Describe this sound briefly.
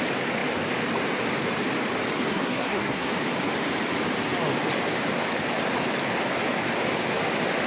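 Mountain stream rushing over rocks: a steady rush of water that does not change.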